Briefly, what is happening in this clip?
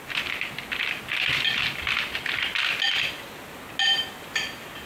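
Plastic Square-1 puzzle being speedsolved by hand.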